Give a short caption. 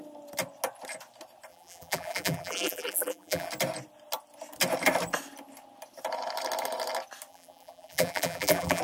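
Spring wire being wound around a mandrel as a lathe chuck is turned by hand: faint, irregular metallic clicks and ticks of the wire and chuck, with short pauses.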